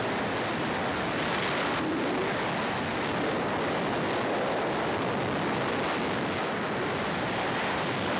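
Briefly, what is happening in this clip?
Steady rush of wind and road noise from a moving vehicle.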